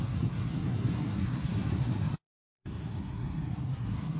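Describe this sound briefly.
Steady low rumbling background noise, cut by three brief silent dropouts.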